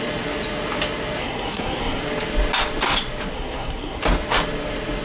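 Several sharp clicks and knocks as a sheet of paper is slid into a Samsung CLP-315w colour laser printer and its case is handled, the loudest three coming around the middle, over a faint steady hum.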